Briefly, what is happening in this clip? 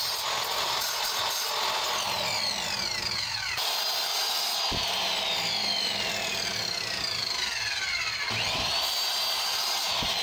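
Sliding compound miter saw cutting a series of kerfs into a pine board to clear a notch. The motor whine spins up and winds down with each cut.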